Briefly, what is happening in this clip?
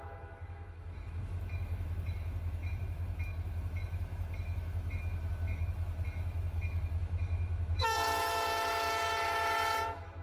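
Diesel locomotive's air horn sounding six blasts, long and short, at a grade crossing, over the steady low rumble of its engine.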